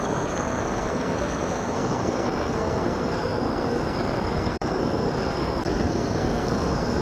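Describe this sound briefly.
Motor and propeller of an FPV model aircraft in flight, heard through its onboard camera: a high whine that wavers slightly in pitch over a steady rush of air.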